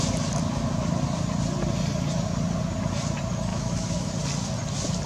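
A motor vehicle's engine running steadily, a low hum that fades slightly, with a few faint ticks or rustles over it.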